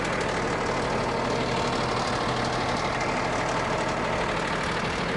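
Cummins ISB straight-six turbodiesel in a 2012 Freightliner M2 idling steadily, parked with the parking brake set, just after starting.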